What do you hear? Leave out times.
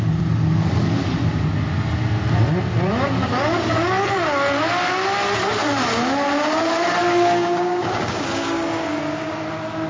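Nissan Skyline drag car launching side by side with another car and accelerating down the strip, its engine pitch climbing through the gears with a drop at each shift.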